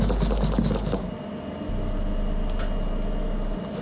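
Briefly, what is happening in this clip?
Fish sauce caramel glaze sizzling and crackling in a wok as fried chicken drumsticks are stirred through it.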